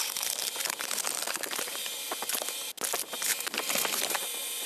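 Cardboard box flaps and packing material being handled, rustling and crinkling with scattered irregular crackles and scrapes.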